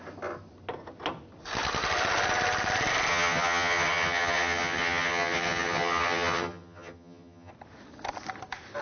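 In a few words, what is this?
power ratchet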